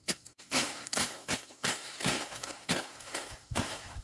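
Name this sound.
knocks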